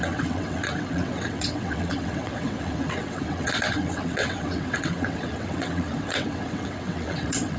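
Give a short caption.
Close-up mouth sounds of eating wet multani mitti (Fuller's earth) clay paste off a slate pencil.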